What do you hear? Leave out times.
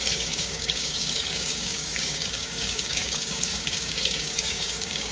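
Sink tap running steadily, its water stream pouring over a small miniature being rinsed of soap by hand.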